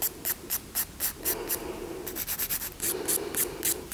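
Nail file rasping over the surface of a fingernail in quick short strokes, about three or four a second, with a brief pause about one and a half seconds in. The nail surface is being roughened before press-on nails are applied.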